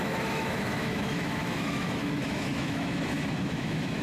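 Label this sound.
dog, freight train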